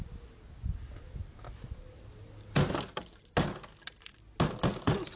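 Rusted steel of a VW Beetle chassis floor pan being broken away, with a few sharp cracks and knocks in the second half as corroded metal gives way.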